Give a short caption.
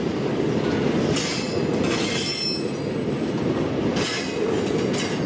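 Freight train wagons rolling past close by: a steady rumble of steel wheels on rail, broken by intermittent high-pitched wheel squeal and sharp clacks from the wheels.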